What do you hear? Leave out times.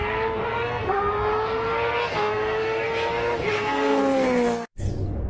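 Racing motorcycle engine accelerating hard, its pitch climbing and dropping back at several upshifts.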